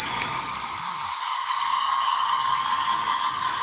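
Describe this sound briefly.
HO-scale model freight train rolling past close by, a steady whine with light clicks of wheels on the track.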